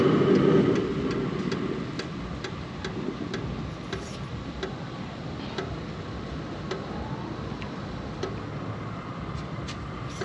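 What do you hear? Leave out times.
Milk poured in a steady stream into a large aluminium pot of tea on the boil.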